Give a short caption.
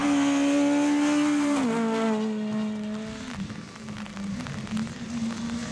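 Rally car engines at high revs, one car after another, rising and falling as they shift through the gears.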